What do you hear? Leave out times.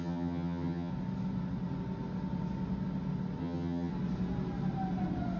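Electric S-Bahn train running, heard from inside the carriage: a steady rumble of wheels and running gear under the whine of the electric traction motors.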